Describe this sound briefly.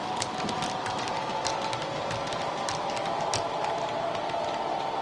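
Model railway freight wagons rolling along the track, their wheels clicking irregularly over the rail joints over a steady hum.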